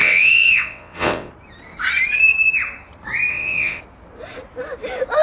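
High-pitched screams, four short cries each rising and falling in pitch, with a sharp knock about a second in.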